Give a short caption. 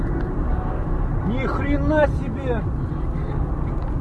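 Steady road and engine noise heard inside a car cabin at highway speed.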